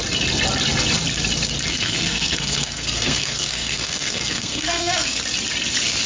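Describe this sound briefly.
Squid frying in hot oil in a wok over a gas flame: a steady sizzle.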